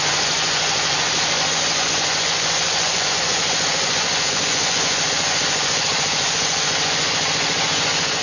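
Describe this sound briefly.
Band sawmill running steadily as its blade saws lengthwise through a teak log, a steady machine hum under the hiss of the cut.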